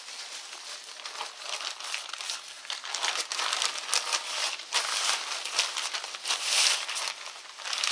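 Yellow plastic sack crinkling and rustling as it is handled and lifted off crushed frozen bitumen, with fine crackles. It stops abruptly near the end.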